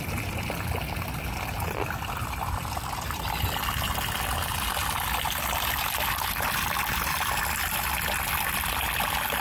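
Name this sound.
water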